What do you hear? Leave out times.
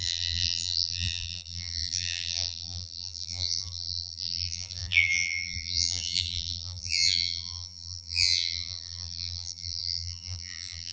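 Outdoor forest ambience: insects droning steadily at a high pitch.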